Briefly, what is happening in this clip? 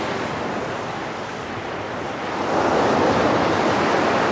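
Ocean surf washing onto a sandy beach.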